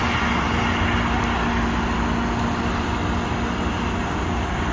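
Steady distant engine noise with a constant low hum running through it.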